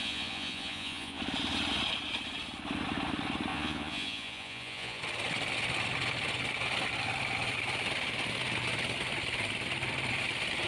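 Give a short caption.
Circular saw blade ripping a split wadang log into boards, a steady hissing whine, driven by a belt from a single-cylinder diesel engine that runs at a constant even chug underneath.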